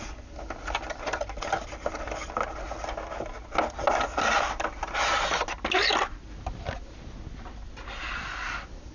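Cardboard packaging being handled: a diecast model car's inner cardboard tray is slid and pulled out of its box, with irregular rubbing and scraping and a few sharp taps about three and a half seconds in.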